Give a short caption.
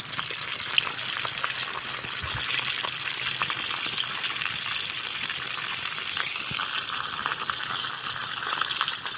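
Water splashing briefly as small fish are rinsed in a plastic tub.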